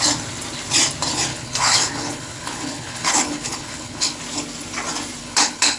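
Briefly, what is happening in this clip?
Metal spoon stirring and scraping a thick onion-tomato masala in a black kadai while the spices fry and sizzle, with frequent clinks of spoon on pan.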